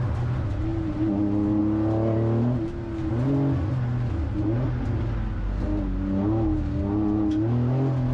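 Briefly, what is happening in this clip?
2022 Porsche 911 Turbo S's twin-turbo flat-six heard from inside the cabin under hard acceleration, its pitch climbing through each gear and dropping back at the upshift several times, between stretches of steadier running.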